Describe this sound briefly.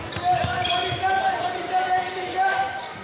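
Handball play in a large sports hall: thuds of the ball and players' feet on the hall floor, with players shouting calls over them.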